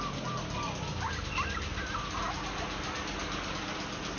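Newborn puppies whimpering, with short thin squeaky whines and quick rising squeals about a second in, over a steady low hum.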